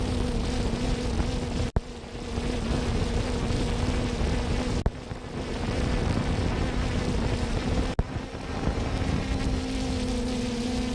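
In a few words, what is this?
drone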